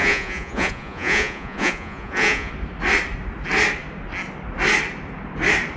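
A duck quacking loudly over and over: a long, regular run of about a dozen quacks, roughly two every second.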